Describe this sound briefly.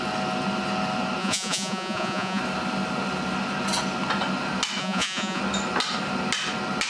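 Hand hammer striking a red-hot white-steel chef knife blank on an anvil to forge its shape: one blow.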